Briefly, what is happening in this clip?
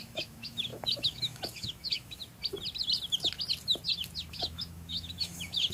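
Newly hatched Aseel chicks peeping, a rapid, continuous run of short high cheeps, faint. A few short, lower clucks sound among them, from the broody hen.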